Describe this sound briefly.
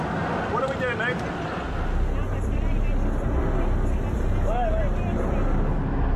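A boat engine idling with a steady low hum.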